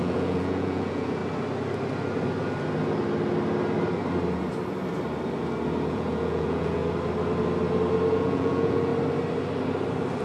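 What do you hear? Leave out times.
Diesel engine of a single-deck bus working hard uphill, heard from inside the passenger saloon. The engine note climbs slowly.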